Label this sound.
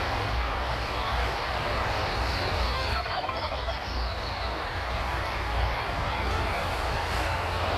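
turkey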